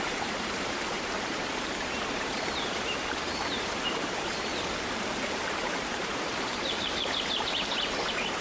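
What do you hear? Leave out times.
Steady running-water noise.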